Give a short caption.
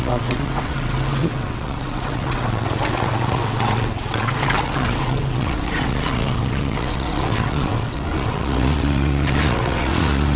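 Single-cylinder engine of a TVS Apache motorcycle running at low speed.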